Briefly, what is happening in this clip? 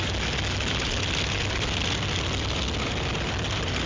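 Propeller-driven Corsair F4U-7 with its Pratt & Whitney R-2800 radial engine, running loudly through a flypast.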